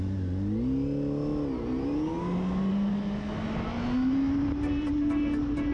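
Motorcycle engine accelerating hard, its pitch climbing steeply, dipping briefly about one and a half seconds in at an upshift, then rising steadily again before falling away near the end, over wind and road noise.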